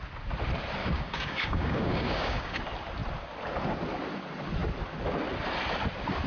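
Wind buffeting the microphone over the rush and splash of water streaming past the hull of a Drascombe Lugger sailing fast off the wind in a fresh breeze. Sharper splashes come about a second in and again near the end.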